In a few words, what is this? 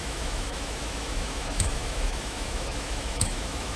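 computer mouse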